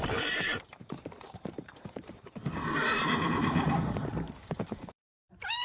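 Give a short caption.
A string of separate farm-animal calls cut one after another.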